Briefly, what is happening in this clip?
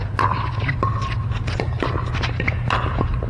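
Pickleball play: sharp, irregular pops of paddles hitting the hard plastic ball and the ball bouncing on the court, about a dozen in all, several with a short hollow ring after the hit.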